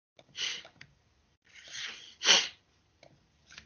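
A person sneezing: two short noisy breaths, then the loud sneeze itself about two and a half seconds in. A few faint clicks follow.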